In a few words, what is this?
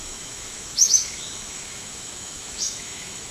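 bird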